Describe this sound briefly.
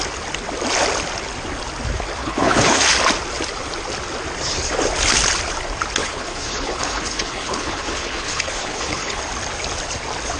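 Shallow, rocky forest stream running steadily.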